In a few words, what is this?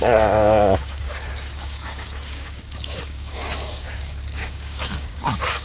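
dog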